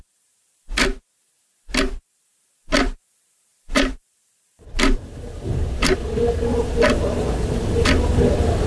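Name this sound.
clock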